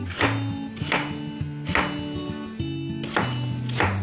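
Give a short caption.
Chef's knife chopping a raw potato into cubes on a wooden end-grain cutting board.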